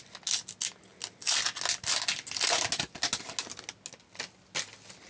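A hockey card pack's foil wrapper crinkling and tearing as it is ripped open by hand. About three seconds in, it gives way to a few lighter clicks and rustles of the cards being pulled out and handled.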